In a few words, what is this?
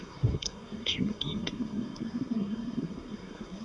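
clicks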